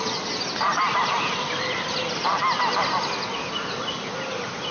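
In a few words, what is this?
birds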